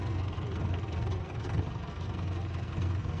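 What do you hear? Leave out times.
Tractor's diesel engine running steadily at low revs, heard from the driver's seat with a strong low hum.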